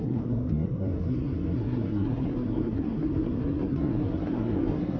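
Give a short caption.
SK Light modified race car engine running hard at speed, heard from a camera mounted on the car, over steady rushing noise.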